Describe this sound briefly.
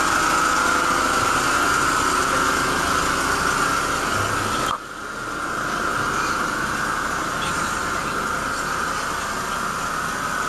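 Large diesel truck engines idling steadily with a low, uneven throb.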